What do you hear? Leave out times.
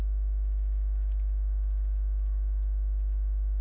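Loud, steady electrical mains hum, strongest in the deep bass.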